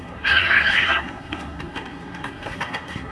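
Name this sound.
child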